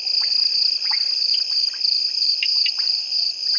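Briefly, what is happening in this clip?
Night chorus of frogs and insects.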